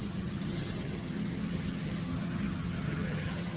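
A motor vehicle's engine running with a steady low hum, swelling a little past the middle and easing off near the end.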